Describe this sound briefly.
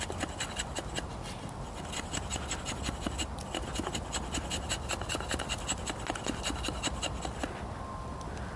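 Knife blade shaving curls off a split wooden stick to make a feather stick.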